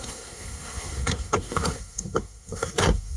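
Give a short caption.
Scattered light clicks and knocks of hands handling parts in a car's open centre console.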